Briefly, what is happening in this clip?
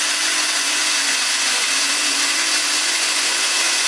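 Small handheld electric chainsaw running continuously as it cuts through a log, a steady motor tone over the rasp of the chain in wood, its pitch dipping briefly a few times as it bites.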